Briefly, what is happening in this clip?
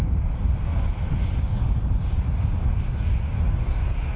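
Twin 50 mm electric ducted fans of a radio-controlled model Boeing 747 whining faintly as it flies high overhead.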